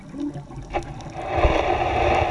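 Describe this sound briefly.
Scuba diver breathing through a regulator underwater.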